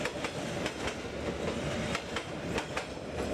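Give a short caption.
Diesel locomotive hauling a long train of passenger coaches past at close range, the wheels clattering over the rail joints in a steady clickety-clack.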